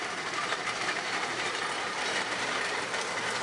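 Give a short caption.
Diesel engines of track-maintenance machinery running steadily, with a dense mechanical clatter over a low engine hum.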